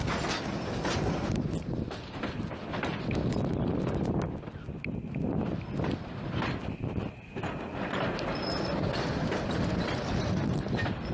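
Narrow-gauge passenger train rolling across a trestle, heard from an open car: a steady rumble of running gear with repeated clicks and clacks of wheels over the rails.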